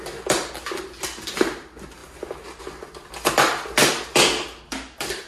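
Plastic sheet and foam being pulled out of a motorcycle helmet with an axe lodged in it, giving a string of sharp crackles and snaps, loudest about three and a half to four and a half seconds in.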